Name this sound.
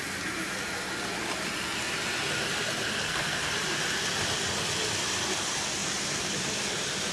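model locomotive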